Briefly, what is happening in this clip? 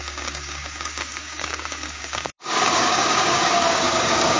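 Minibus engine pulling up a steep hairpin in heavy rain, with rain and tyres hissing on the wet road.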